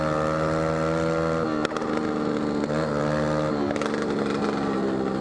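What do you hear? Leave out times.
Dafra Zig 100 scooter engine running loud through a bare exhaust pipe, its muffler end-piece broken off. The engine note holds mostly steady, sags and climbs back a few times as the throttle is eased and opened.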